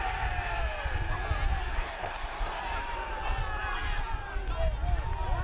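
Field sound of an amateur football match: several voices calling and shouting over one another, with a steady low wind rumble on the microphone.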